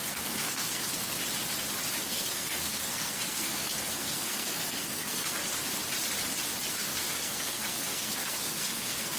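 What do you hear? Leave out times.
Torrential rain falling steadily: a dense, even hiss with scattered sharper drop splashes.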